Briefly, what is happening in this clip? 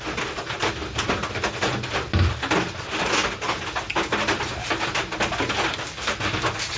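Wooden boards being handled and set against each other, with several sharp knocks of wood on wood.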